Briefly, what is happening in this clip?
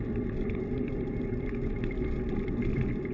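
Steady rumble and wind buffeting from riding a Xiaomi M365 Pro electric scooter over pavement, the tyre and deck rumble and wind on the microphone running loud and even throughout.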